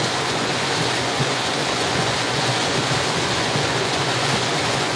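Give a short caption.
Heavy rain on a car, heard from inside while driving on a rain-soaked road: a steady, dense hiss.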